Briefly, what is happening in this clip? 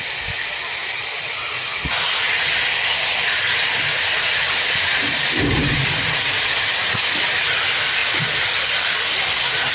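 Shark meat frying in oil in a pan.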